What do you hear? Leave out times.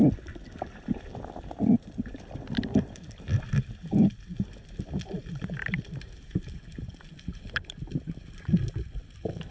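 Underwater sound recorded through a camera's waterproof housing: irregular clicks and knocks over a faint steady whine.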